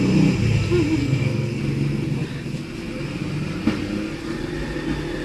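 A low engine-like rumble that fades away over about three seconds, leaving a faint steady background with a single click a little after three and a half seconds in.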